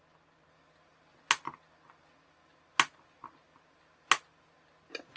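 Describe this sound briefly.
Sharp clicks and taps of a small kit circuit board and its fitted parts being handled and knocked down against the workbench, about ten at irregular intervals.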